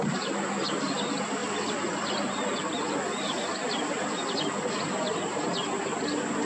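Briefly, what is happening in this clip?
Steady high-pitched insect buzz.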